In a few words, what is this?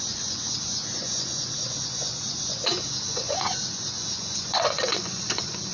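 insects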